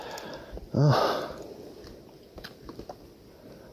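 A man's short wordless voice sound about a second in. A few faint clicks follow as a fishing lure's hook is worked out of a bass's mouth by hand.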